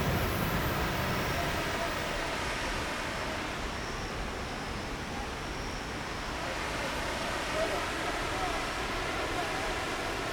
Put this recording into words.
Next to the tracks, Train traveling through, Zoom H4n+ Rode NT4